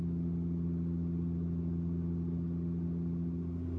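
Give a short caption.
Cabin drone of a Bombardier Dash 8 Q400's Pratt & Whitney PW150A turboprop and six-bladed propeller in flight, heard from a window seat beside the propeller: a steady low hum with several even tones.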